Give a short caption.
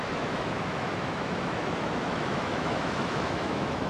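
Wind rushing over the microphone as a steady, loud roar.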